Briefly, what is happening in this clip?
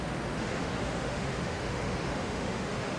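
Steady, even room noise of a large hotel atrium, with the rush of water from its indoor rock-pool water feature.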